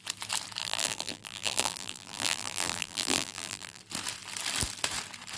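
Plastic packaging of a diamond painting kit crinkling and crackling irregularly as it is handled, with a soft knock about four and a half seconds in.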